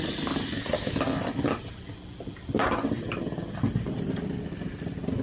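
HexBug robotic mouse toy scurrying across a hardwood floor, its small battery motor buzzing and rattling, with several sharp clicks, the loudest about two and a half seconds in.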